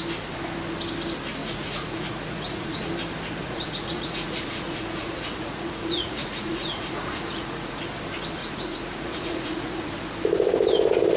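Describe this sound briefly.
Small birds chirping and singing, many short calls and trills throughout, over a faint steady low hum.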